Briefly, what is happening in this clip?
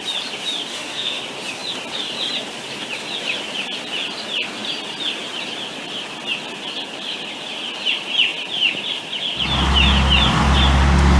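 Many chicks peeping, a fast stream of high, falling chirps.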